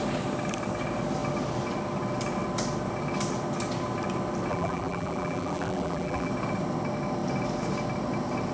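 Laboratory stirrer running steadily with a constant motor hum while it mixes the caffeine sample into water. A few light clicks come between about two and four seconds in.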